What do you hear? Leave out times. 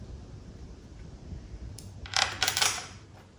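Tools working the nuts and bolts on a metal mounting plate fitted to a generator frame.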